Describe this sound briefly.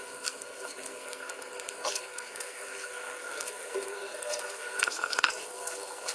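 Pelikan colored pencil scratching lightly on paper in short strokes, with a few light clicks as pencils are handled and set down on the table.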